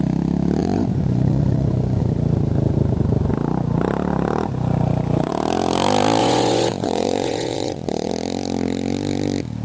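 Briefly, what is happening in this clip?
Small petrol engine, off a motorcycle or similar vehicle, revving up and falling back again and again, with its pitch rising and dropping.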